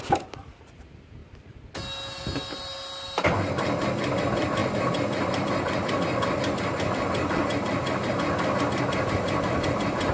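A tandem truck's diesel engine, with no glow plugs, being cranked by its starter at about 30 below: a short steady whine about one and a half seconds in, then steady rhythmic cranking that does not catch. The engine is cold-soaked and a hard start.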